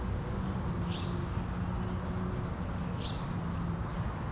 Southdowns estate ambiance
Ambiance from Southdowns estate: Calls of birds, hadada in the distance, peacock leaves rustling in wind, dogs. Recorded with a zoom H6 recorder/ microphone on stereo. Recorded in South Africa Centurion Southdowns estate. This was recorded for my college sound assignment. Many of my sounds involve nature.